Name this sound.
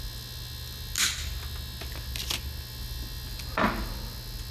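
workbench handling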